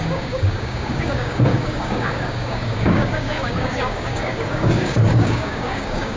Mengjia Longshan Temple, Taipei City - chanting
walking around in the Temple, hundreds of old woman are sitting in the temple chanting together, Sony PCM D50 + Soundman OKM II
萬華區 (Wanhua District), 台北市 (Taipei City), 中華民國, 25 May 2013, ~09:00